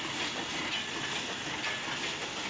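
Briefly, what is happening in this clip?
Automatic wire mesh welding machine running: a steady mechanical clatter with a hiss over it, as the wire is fed, spot-welded and the mesh pulled through.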